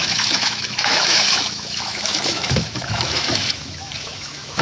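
Shallow seawater splashing and sloshing as people wade through it, loudest about half a second in, with a few dull knocks.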